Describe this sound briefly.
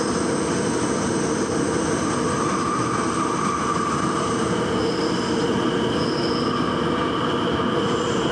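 Daejeon Metro Line 1 subway train running through a tunnel: steady wheel-on-rail running noise, with high squealing tones that swell and fade.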